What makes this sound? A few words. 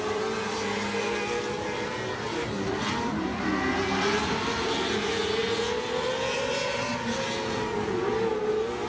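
race car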